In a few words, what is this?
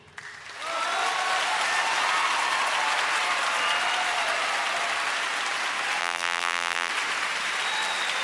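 audience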